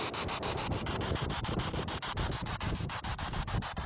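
SB7 spirit box sweeping through radio frequencies: a continuous hiss of radio static chopped by rapid, even clicks about eight times a second.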